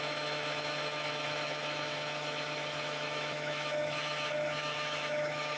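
Small benchtop drill press running steadily while its bit drills into 3/8-inch steel plate, with a few slight swells in the second half as the bit is pecked down and pulled back to break the chip.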